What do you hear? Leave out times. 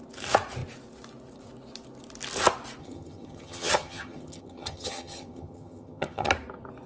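A chef's knife chopping a bundle of fresh herbs on a wooden cutting board.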